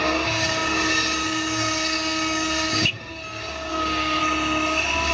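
Excavator's diesel engine running under load with a steady hydraulic whine as the full bucket swings over the dump truck and dumps its dirt. The sound drops out sharply for a moment about three seconds in, then comes back.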